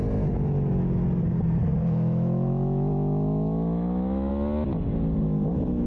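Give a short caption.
Aprilia Tuono V4 1100's 65-degree V4 engine pulling hard through the gears.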